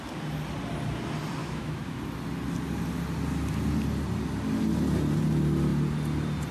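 A low, steady rumble with a faint hum under it, growing louder to a peak about four and a half to five and a half seconds in.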